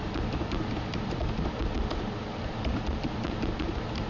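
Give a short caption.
Typing on a computer keyboard: irregular runs of key clicks as passwords are entered, over a faint steady low hum.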